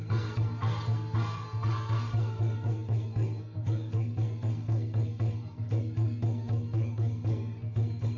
Dalongdong Baoan Temple, Taipei City - walking in the temple
walking in the temple